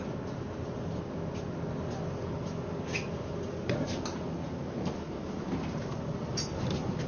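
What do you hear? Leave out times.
Interior noise of a Wright-bodied Volvo double-decker bus under way, heard from the upper deck: a steady engine and road drone with sharp rattles and clicks from the fittings.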